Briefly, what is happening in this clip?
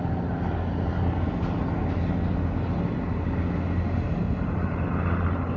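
Engines of a large passenger river launch running at speed, a steady low drone with the rush of its bow wave.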